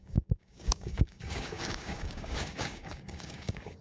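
A dog's muzzle knocking against the camera several times in quick succession, then a couple of seconds of close sniffing and rubbing noise right at the microphone.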